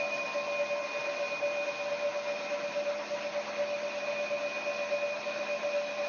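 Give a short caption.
Delta belt colour sorter running while sorting green coffee beans: a steady machine hiss with several constant whining tones.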